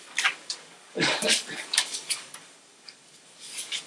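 Sheets of yellow legal-pad paper rustling and being shuffled close to a lectern microphone: a few short crinkles and ticks, the largest about a second in.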